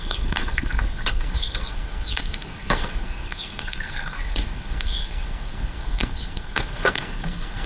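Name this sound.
grill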